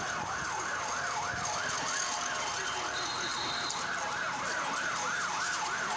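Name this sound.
siren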